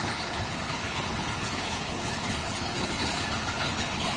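Pakistan Express passenger train pulling out of the station, its coaches rolling by with a steady rumble and the click of wheels over rail joints.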